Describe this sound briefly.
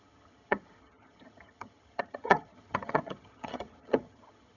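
Mercedes W212 side mirror glass and its plastic backing being handled and fitted.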